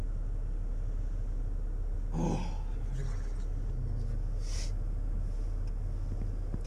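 Steady low rumble of a car heard from inside the cabin, with two brief breathy sounds, about two and about four and a half seconds in.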